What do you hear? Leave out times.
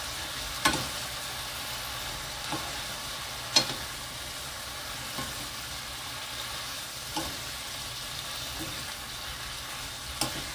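Shredded dried filefish being stir-fried in a sticky soy-and-syrup sauce in a nonstick pan over lowered heat: a steady sizzle, with irregular clicks and taps of wooden spatulas against the pan as the strips are tossed.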